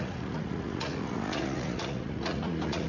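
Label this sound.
traffic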